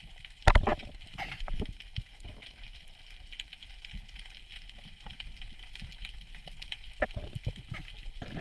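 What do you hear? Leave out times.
Water sloshing and bubbling against a spearfisher's waterproof action camera while surfacing and diving, with irregular sharp knocks and clicks from handling the speargun and speared fish.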